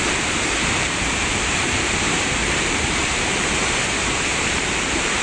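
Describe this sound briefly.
Waterfall spilling over tiered rock ledges, a steady, unbroken rush of falling water.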